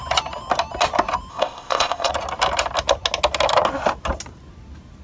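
Quick, irregular clicking and tapping of hard plastic as an action figure is worked into the seat of a plastic toy DeLorean, its jointed limbs knocking against the car's body. The clicks stop about four and a half seconds in.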